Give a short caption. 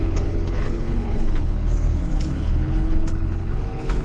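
Schäffer 8620T wheel loader's engine running with a steady low rumble, heard from inside the cab.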